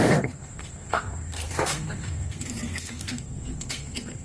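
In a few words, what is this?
power driver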